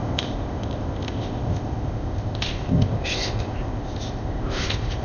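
Heat-shrink tubing being squeezed open and slid over the end of an audio cable: faint rubbing and rustling, with a few small clicks.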